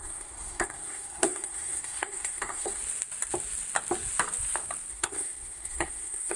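Vegetables frying in a pan with a steady sizzle, while a metal spoon scrapes and clinks again and again as cooked rice is scooped off a plate into the pan.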